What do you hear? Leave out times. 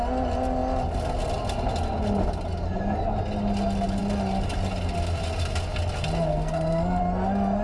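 BMW 325 Group A rally car's straight-six engine heard from inside the cabin at full stage pace. The pitch climbs and drops again and again as the car accelerates, shifts gear and lifts for corners.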